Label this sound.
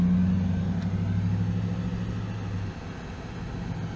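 car engine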